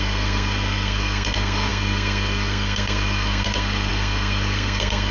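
Computer mouse button clicking about six times, most clicks a quick press-and-release pair. A faint steady electrical hum lies underneath.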